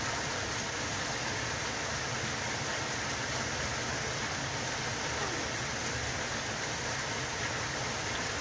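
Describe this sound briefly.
Waterfall's steady roar of falling water, a dense, even rush with no distinct events.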